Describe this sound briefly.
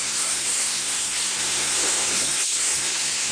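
Air spray gun hissing steadily as it lays a finish coat onto a wooden dresser.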